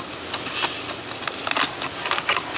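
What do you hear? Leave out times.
Scattered light knocks, taps and rustles as a cut green bamboo tube and a forked stick are handled and set up among dry leaves and twigs.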